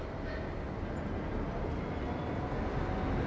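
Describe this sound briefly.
Steady low rumble of a moving vehicle under indistinct voices, slowly growing louder.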